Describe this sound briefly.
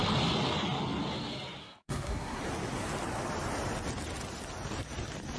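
Strong storm wind and heavy rain, with the wind buffeting the microphone: a steady rushing noise.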